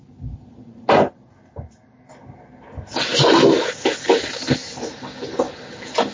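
A sharp knock about half a second in, then water from a bathroom tap comes on suddenly about two and a half seconds in: a loud gush at first that settles into a steady running rush with small splashes.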